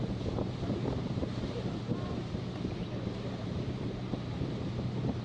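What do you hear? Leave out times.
A cruise boat's engine droning steadily under wind buffeting the microphone and water rushing past the hull.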